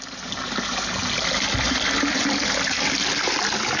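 Water trickling steadily, fading in over about the first second.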